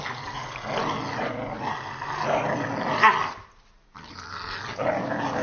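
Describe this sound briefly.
Dogs growling in play.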